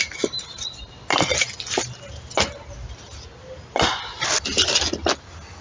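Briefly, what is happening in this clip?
A string of sharp knocks and clatters from camp gear being handled: split firewood logs set down.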